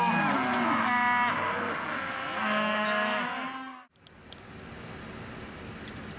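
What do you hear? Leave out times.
A herd of beef cattle bawling and mooing, many long arched calls overlapping one another almost without pause.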